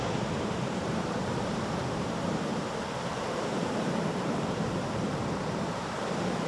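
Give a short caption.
The Terek, a mountain river running full, rushing over a weir: a loud, steady noise of water.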